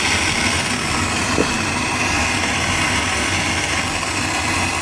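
Steady mechanical hum, with one short click about one and a half seconds in.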